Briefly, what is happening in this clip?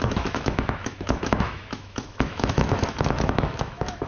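Paintball markers firing rapid strings of shots, the cracks overlapping as several guns shoot at once.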